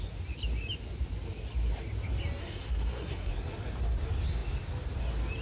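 Outdoor rural ambience: a few faint, short bird chirps over a steady low rumble.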